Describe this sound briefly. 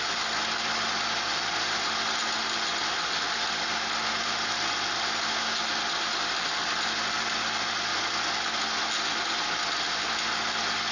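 Harbor Freight 1x30 belt sander running steadily with a stropping belt fitted, as a broadhead's edge is stropped across it with almost no pressure.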